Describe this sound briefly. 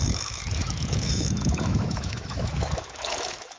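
Spinning fishing reel being cranked fast to retrieve a lure, its gears making a rapid, even clicking whirr.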